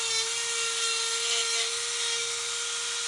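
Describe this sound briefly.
Dremel rotary tool running through its flex-shaft attachment, a small burr grinding into wood with a steady high-pitched whine that wavers slightly as the burr is pressed and moved in the carving.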